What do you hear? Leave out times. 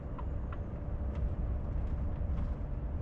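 Volvo FH truck driving in town, heard from inside the cab: steady engine and road rumble with a faint whine that shifts in pitch a few times, and frequent sharp clicks and rattles.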